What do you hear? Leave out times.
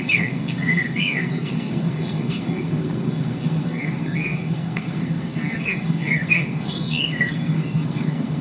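Garden songbirds chirping and twittering in short clustered phrases again and again, over a steady low background hum.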